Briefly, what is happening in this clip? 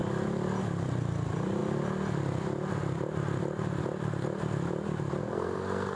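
Yamaha NMAX 155 scooter's single-cylinder engine revved repeatedly through an SKR standard-look racing muffler with a newly fitted insert, giving a quiet, mellow exhaust note.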